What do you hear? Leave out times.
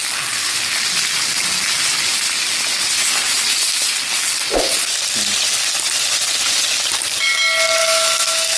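Blood cockles frying in an iron wok over a wood fire: a steady sizzling hiss, broken by a few sharp knocks of shells or the wooden stirring stick against the wok.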